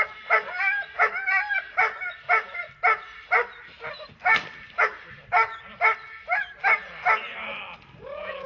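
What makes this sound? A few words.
dog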